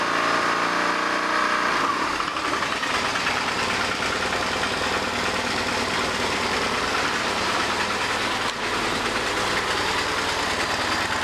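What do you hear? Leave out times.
BMW R1150RT's boxer twin engine held at raised revs, around 3,500 rpm, while its throttle bodies are balanced.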